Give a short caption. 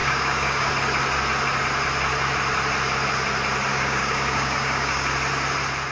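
Diesel engine of a Stewart & Stevenson LMTV military truck running steadily as the truck moves slowly forward.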